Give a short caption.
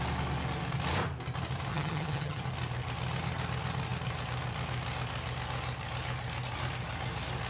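Cammed 4.8-litre LS V8 in a Chevy S-10, running through open zoomie headers, fires up and holds a high idle.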